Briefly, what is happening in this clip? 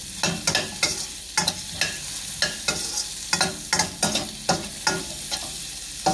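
Sliced onions and garlic sizzling in olive oil in a stainless steel wok, stirred with a metal spoon that scrapes and clinks against the pan again and again.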